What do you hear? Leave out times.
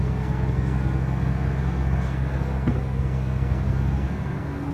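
Diesel railcar's engine running under power, heard from the driver's cab.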